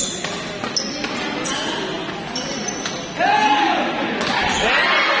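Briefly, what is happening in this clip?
Badminton doubles rally on an indoor court: sharp racket hits on the shuttlecock and short high shoe squeaks.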